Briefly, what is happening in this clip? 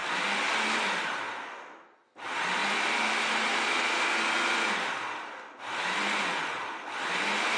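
Countertop food processor pulsing cold butter into flour for pie-crust dough.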